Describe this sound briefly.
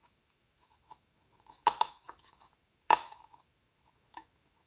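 Metal tweezers clicking and scraping against a thin metal EM shield as it is pried off a tablet's motherboard: many small scattered ticks and scrapes.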